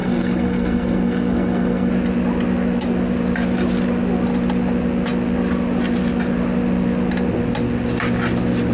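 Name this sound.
head gasket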